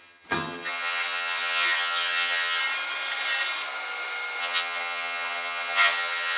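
Table saw running with a steady whine, ripping narrow cherry strips: louder while wood is fed through the blade, dropping back in the middle before the next cut. It comes in about half a second in.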